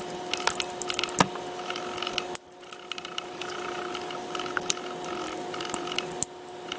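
Small precision screwdriver working a tiny screw in a camera's plastic lens and image-sensor module: faint scattered clicks and light scrapes of the metal tip and fingers on the parts, with a few sharper ticks. A faint steady tone sits underneath.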